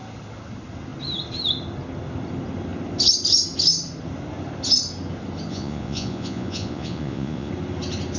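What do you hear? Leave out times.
Barn swallows calling.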